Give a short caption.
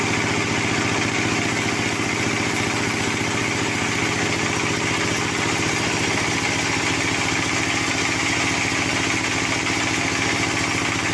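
Sawmill band saw running steadily as its blade rips lengthwise through a sonokeling (Indian rosewood) log on the feed carriage, an even, unbroken machine sound.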